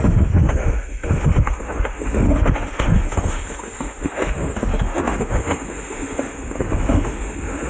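Mountain bike rolling down a rooty, rocky dirt trail: tyre noise and wind on the microphone, with frequent knocks and rattles from the bike over the bumps.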